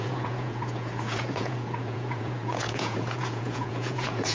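Pokémon trading cards being handled and squared up in the hands: soft slides and a few light clicks of card stock, the sharpest about three seconds in, over a low steady hum.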